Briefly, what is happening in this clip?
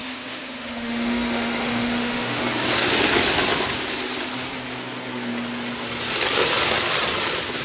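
Shark upright vacuum cleaner running steadily with a constant motor hum.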